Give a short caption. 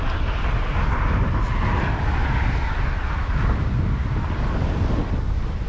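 Wind buffeting the microphone over the sea below.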